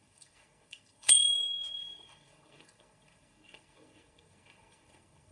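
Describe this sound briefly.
Two quick sharp knocks.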